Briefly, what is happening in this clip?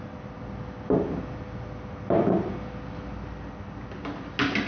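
A few separate clunks and knocks of kitchenware being handled.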